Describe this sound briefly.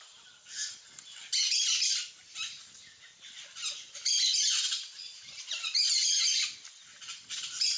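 A small finch singing.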